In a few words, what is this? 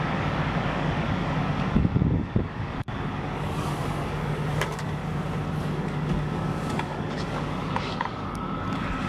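bus engine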